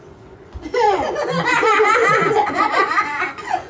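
Several young children laughing together, starting about a second in and carrying on until near the end.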